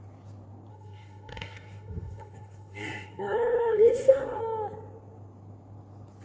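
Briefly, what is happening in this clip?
Glossy photo-book pages being turned.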